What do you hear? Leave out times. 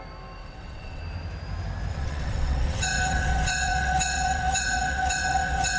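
EMD GP30 diesel locomotive approaching.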